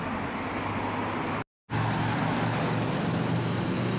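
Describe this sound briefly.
A motor vehicle engine running steadily, a low hum over general street noise.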